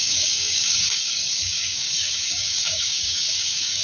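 Finely chopped garlic sizzling in hot oil in a nonstick frying pan on high heat, a steady high hiss. Two short sharp clicks, about a second in and near three seconds, as it is stirred with a silicone spatula.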